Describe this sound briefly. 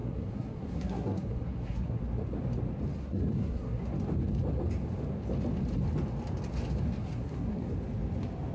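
Steady low rumble of a Shinkansen train running at low speed, heard from inside the passenger car, with irregular knocks from the wheels on the track.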